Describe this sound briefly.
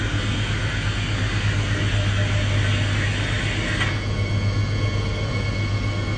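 Omneo Premium double-deck electric train at the platform: a steady low hum and rumble.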